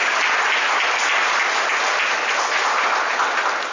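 Audience applauding: dense, steady clapping that begins to die away near the end.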